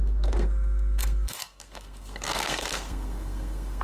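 A low hum cuts off about one and a half seconds in. About halfway through comes a short, loud rustle of a foil potato-chip bag being handled.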